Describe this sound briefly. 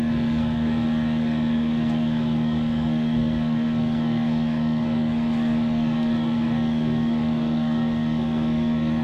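Cabin noise of a Boeing 737-800 climbing out: its CFM56 jet engines make a steady hum with a continuous low drone of tones.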